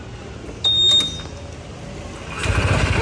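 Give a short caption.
A motor vehicle engine passing.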